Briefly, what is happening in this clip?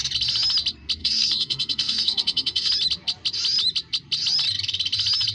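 Olive-backed sunbirds chirping: rapid, high, unbroken chirps that repeat in a steady pattern, the kind of call used as a trapping lure.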